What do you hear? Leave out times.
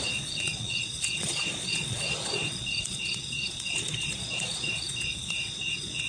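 Wood campfire crackling.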